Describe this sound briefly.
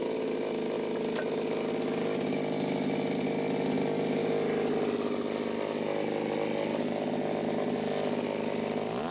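Chainsaw cutting through thick wooden scaffold boards. Under load it runs with a rough, noisy sound of chain chewing wood.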